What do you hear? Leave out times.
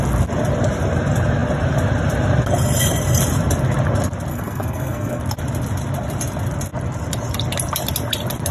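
Steady low rumble and hiss of a stainless pot of broth boiling on an electric stovetop.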